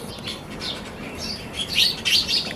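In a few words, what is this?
sparrow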